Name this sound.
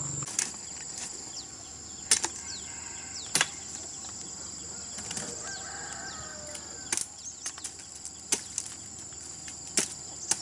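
machete chopping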